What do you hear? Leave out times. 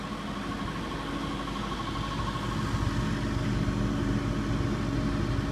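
Mobile crane's engine running steadily, slowly growing louder.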